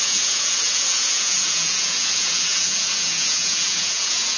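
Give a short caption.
Plasma cutter torch cutting steel plate on a CNC plasma table: a steady high hiss of the arc and gas jet.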